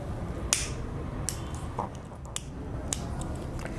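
Hand-held lighter being struck about five times in a row: short, sharp clicks spread over about two and a half seconds, the first the loudest, as it is used to set a kerosene-soaked cloth ring alight.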